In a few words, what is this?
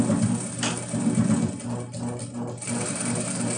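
sewing machine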